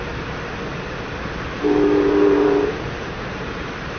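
A locomotive horn sounds one short blast of about a second, a chord of several notes, over the steady rumble of a passenger coach rolling along the rails.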